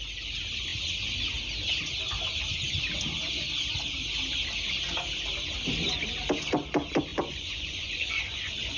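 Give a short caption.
A large flock of young chickens peeping and clucking all at once in a dense, continuous high-pitched chatter.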